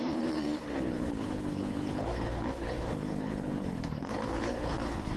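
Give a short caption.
Motocross dirt bike engine revving hard and easing off over and over.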